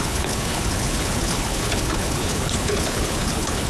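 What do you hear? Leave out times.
Scattered light clicks and taps of a hand handling a small plastic two-bay Thecus NAS enclosure.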